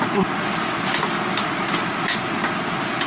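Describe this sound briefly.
Helinox Cot Large Convertible being assembled: aluminium poles and plastic leg fittings clicking and knocking into place on the nylon bed, at irregular intervals.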